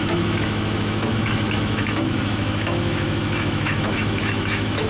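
Scattered small metallic clicks and taps as a nut is threaded by hand onto the blade-assembly shaft inside a stainless-steel mixer grinder jar, over a steady low hum.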